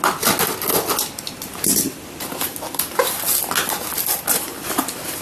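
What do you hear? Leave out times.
A cardboard parcel being opened by hand: packing tape is cut and peeled, and the cardboard scrapes and rustles as the flaps are pulled open. Many small clicks and rustles run throughout.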